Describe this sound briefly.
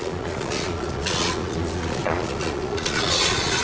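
Raw rice being stirred in hot oil in a non-stick pot, a metal utensil scraping and rasping against the pot in several strokes over a light sizzle.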